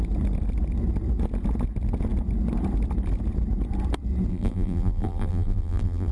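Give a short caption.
Steady, loud wind rumble on the microphone of an action camera riding on a mountain bike, mixed with the rumble and small knocks of the bike rolling over a dirt and gravel trail.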